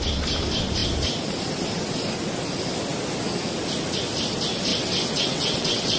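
Wildlife ambience: a high, rhythmic chirping at about five pulses a second, in two runs with a pause between, over a steady background hiss.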